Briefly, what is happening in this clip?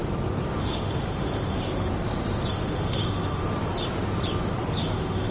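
Insects chirping steadily in a high, regular pulsing trill, with short falling chirps at irregular intervals over a low steady background hum.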